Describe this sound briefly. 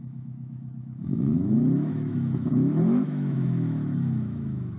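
Subaru Impreza flat-four engine running through a Scoobyworld Afterburner Vortex exhaust. It flares briefly and settles to a steady idle.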